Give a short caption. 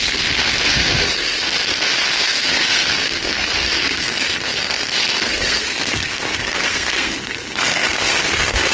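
Heavy rain of a hailstorm falling in gusty wind, the hiss rising and falling with the gusts.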